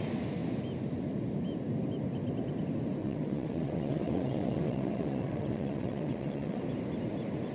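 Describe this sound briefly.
Ocean waves crashing and washing up a sandy beach in a continuous surf noise that slowly swells and eases.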